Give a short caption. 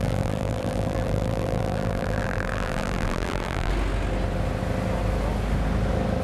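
Air-cooled diesel generator running at a steady speed with an even hum.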